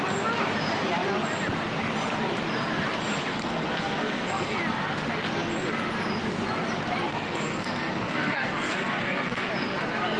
Unnamed Road, Belfast, UK - Botanic Gardens-Exit Strategies Summer 2021
Recording of people engaged in a conversation, children running and shouting around, strollers being pushed, sports activities being played in the green space, bicyclists and their bells, and a calm natural setting with the bird chirps.